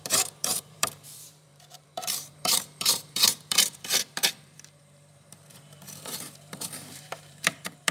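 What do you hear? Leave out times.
A spoon scraping thick white frost off the inside walls of a freezer in quick, rasping strokes, in runs broken by short pauses.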